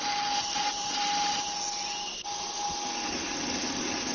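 Compressed-air coolant mister hissing steadily over a running metal lathe, with a steady whine underneath, as a large twist drill and then a boring bar open up a bore in the workpiece. The sound breaks off for an instant about two and a half seconds in.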